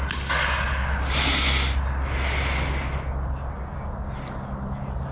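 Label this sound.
shotgun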